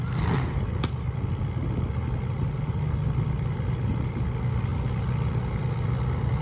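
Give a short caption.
Several compact demolition-derby cars' engines running and revving together in a steady, loud low rumble.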